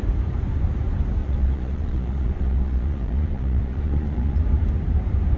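Steady low outdoor rumble with no distinct events: a constant background drone of the kind made by distant traffic or wind on the microphone.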